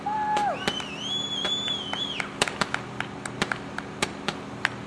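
A shout, then a long high whistle rising and held for over a second, followed by a run of scattered sharp clicks several times a second, over a steady low hum.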